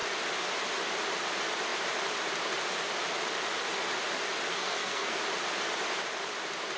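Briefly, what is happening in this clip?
Waterfall rushing steadily as water cascades down over rock ledges into a pool.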